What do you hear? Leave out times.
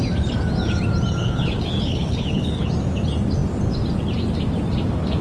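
Steady rush of a mountain stream over rocks.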